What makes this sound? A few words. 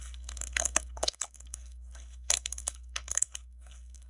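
slime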